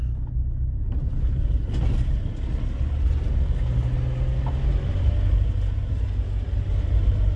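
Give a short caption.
Car driving, heard from inside the cabin: a steady low engine and road rumble with slowly shifting engine tones.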